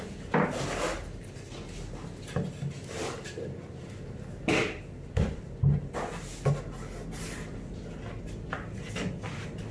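Irregular wooden knocks and bumps of plywood panels and a wooden strip being handled and set against a plywood speaker box, with a cluster of louder thumps a little past the middle.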